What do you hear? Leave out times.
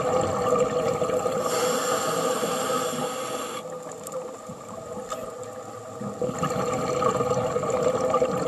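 Scuba diver breathing through a regulator, heard underwater.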